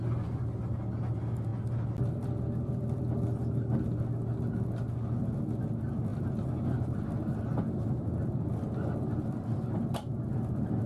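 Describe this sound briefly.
Intercity coach's engine and road noise heard from inside the passenger cabin.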